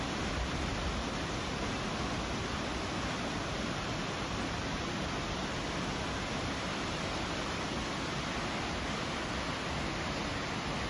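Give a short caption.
Waterfall in full flow pouring over a rock cliff into a rocky pool: a steady, even roar of falling water.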